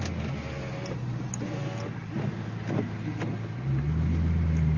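Maserati's engine heard from inside the cabin, a steady low hum that grows louder about four seconds in and holds at the higher level.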